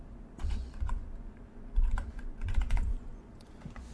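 Typing on a computer keyboard: short bursts of keystrokes with pauses between.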